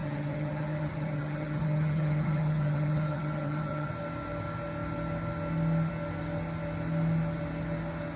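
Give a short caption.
CNC vertical milling machine cutting a metal block with an end mill under flood coolant: a steady spindle and cutting tone with coolant spray hiss.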